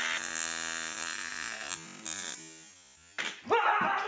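Homemade taser buzzing as it is fired across a mustache, a steady electrical buzz with a hiss over it, fading out after about two and a half seconds. Near the end comes a short sharp burst of noise, then a voice.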